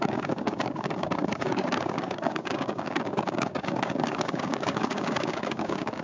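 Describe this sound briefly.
Freight train of empty intermodal well cars rolling past: a steady rumble of steel wheels on rails with fine clicking and rattling.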